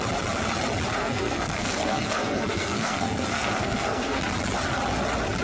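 A launched rocket's motor heard in flight as a loud, steady, even rushing noise.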